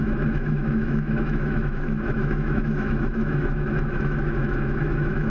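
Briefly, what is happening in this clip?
BMX bike rolling on asphalt, heard through a GoPro mounted low on the front fork: a steady, loud rumble and hum of tyre and road noise with housing vibration.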